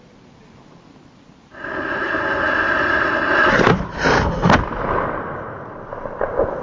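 A 3-inch firework shell's fuse hisses steadily for about two seconds, then the mortar fires with a loud bang, followed within a second by two more reports. A fading hiss with a few small pops follows.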